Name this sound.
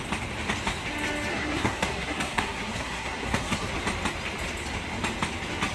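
train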